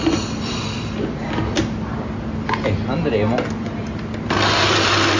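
A few knocks and clicks as a countertop blender's plastic jug is seated on its base and its lid put on. About three-quarters of the way through, the blender motor starts suddenly and runs loud and steady, blending a jug of cooked pepper mixture.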